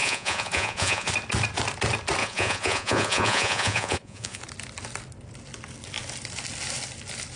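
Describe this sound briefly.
A wooden rolling pin pounding packaged biscuits inside their plastic wrapper on a hard worktop to crush them.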